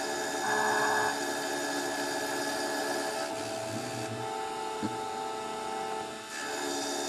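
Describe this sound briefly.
Vertical milling machine running.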